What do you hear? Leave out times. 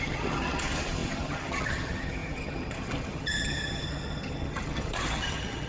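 Badminton play in a large echoing hall: a few sharp racket-on-shuttlecock hits, with high squeaks from court shoes on the court flooring between them.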